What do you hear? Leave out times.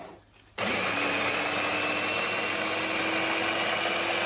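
Electric mini chopper motor chopping coriander, green chillies and garlic with a little water.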